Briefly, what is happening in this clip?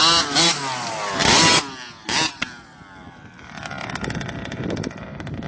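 Small two-stroke 50cc youth dirt bike running on the track.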